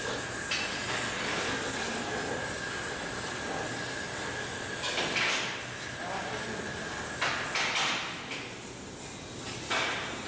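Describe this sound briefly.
Oxy-acetylene gas welding torch burning steadily while brass filler is braze-welded onto a steel pipe joint.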